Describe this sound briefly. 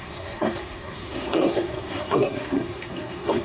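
Wooden spatula stirring and turning thick wheat halwa in a heavy brass pan: irregular knocks and scrapes of wood on metal.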